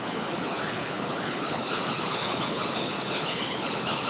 Little Island, Lord Howe Island - Providence Petrels
Mating season for the Providence Petrels on Mount Gower and Mount Lidgbird